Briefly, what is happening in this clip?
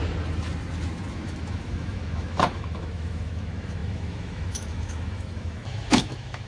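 Hand work on a van's battery.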